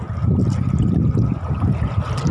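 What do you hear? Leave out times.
Shallow seawater sloshing and lapping, with an uneven low rumble underneath.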